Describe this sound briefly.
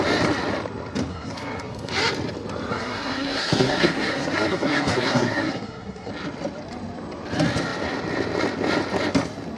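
Electric motors and gearboxes of scale RC rock crawlers whining, the pitch rising and falling with the throttle as they crawl over rock, with occasional sharp knocks.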